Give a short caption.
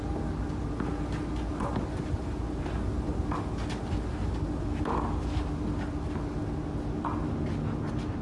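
Tennis rally on a clay court.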